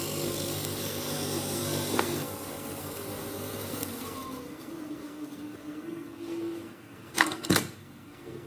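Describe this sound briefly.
Semi-automatic optical lens edger running, its motor humming and its grinding wheel shaping a clamped spectacle lens with a steady hiss.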